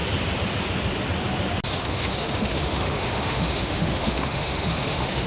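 Sea waves washing on a beach: a steady, noisy wash of surf that changes abruptly about one and a half seconds in.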